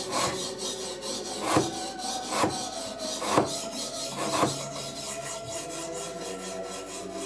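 Knife with an Elmax steel blade slicing repeatedly through rope, a rasping of cut fibres. About five heavier strokes come roughly a second apart, then a steadier rasping. These are cuts in an edge-retention test.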